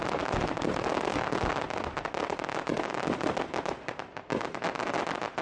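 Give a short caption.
Fireworks bursting in a dense run of rapid crackling pops that thins out.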